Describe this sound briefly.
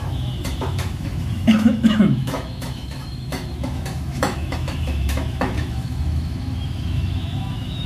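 Steel spatula stirring and scraping masala in a steel kadhai, many sharp metal-on-metal clicks and taps.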